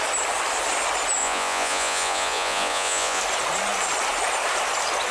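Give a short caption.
Shallow forest stream running over rocks and logs, a steady rushing of water.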